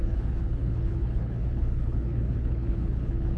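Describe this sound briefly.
City street traffic: a steady low engine hum with a continuous drone.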